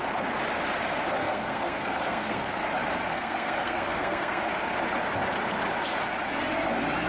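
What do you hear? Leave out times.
Iveco Acco side-loader garbage truck's Cummins ISC diesel running steadily while its hydraulic arm lifts and empties wheelie bins.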